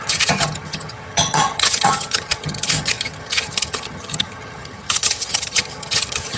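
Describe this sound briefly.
Hands squeezing and kneading slime.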